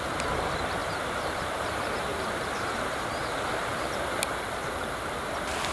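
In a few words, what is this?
river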